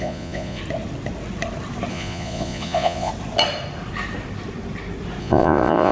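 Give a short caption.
Sparkling wine poured from a glass bottle into a wine glass, fizzing with faint small clinks.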